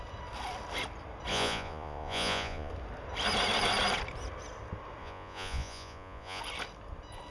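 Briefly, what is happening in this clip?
Axial SCX10 RC rock crawler's electric motor and geared drivetrain whirring in a string of short throttle bursts as it crawls over rock.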